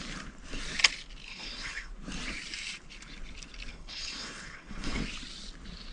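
Close, irregular rustling and scraping as loose fly line and clothing are handled, with one sharp click about a second in.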